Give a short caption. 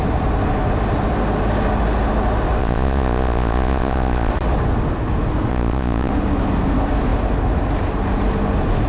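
Jeep Trailhawk driving along at road speed: a steady low rumble of tyre and road noise with the engine's faint hum under it.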